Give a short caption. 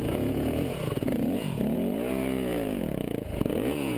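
Dirt bike engines revving hard as riders climb a steep rocky hill, the engine pitch rising and falling over and over as the throttle is worked.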